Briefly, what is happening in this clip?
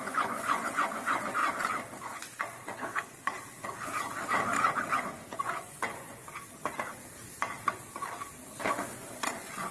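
Steel ladle stirring and scraping vegetables and spices around a metal pan, clinking against its sides, in three brisk spells. The hot oil sizzles steadily underneath as the mixture is sautéed.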